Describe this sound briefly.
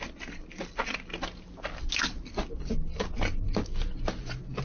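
Close-up eating sounds of crispy fried chicken and pickled radish being chewed.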